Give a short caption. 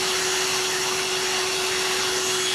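Black & Decker PAV1205 Pivot 12 V handheld car vacuum running steadily as its nozzle is drawn over a carpeted car floor mat: a constant rush of air with a steady motor whine at one pitch.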